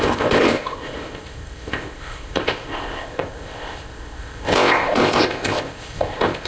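Scattered light knocks, clicks and rattles of a car window regulator and frame assembly being lowered and worked into place inside a stripped door shell, with a louder cluster of knocks about four and a half seconds in.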